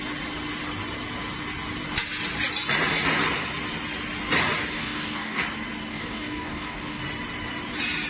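Steel drum band production-line machinery running with a steady hum. Sharp metallic knocks come about two and four and a half seconds in, and short bursts of rushing noise around two and a half seconds in and near the end.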